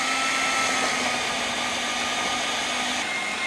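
Food processor motor running steadily with a whine, its blade cutting cold diced butter into flour for shortcrust pastry; the whine shifts slightly in pitch near the end.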